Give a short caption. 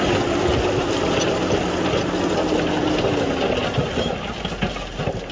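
Heavy diesel earthmoving machine's engine working under load.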